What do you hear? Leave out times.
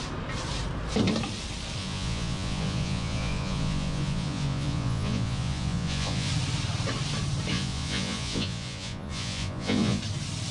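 Noodles and vegetables sizzling in a steel wok while a long-handled steel ladle stirs and tosses them, scraping the pan with irregular clanks of metal on metal.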